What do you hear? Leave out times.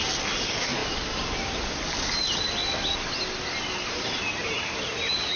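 Several small birds chirping and singing in short whistled notes, some sweeping in pitch, over a faint steady outdoor hiss.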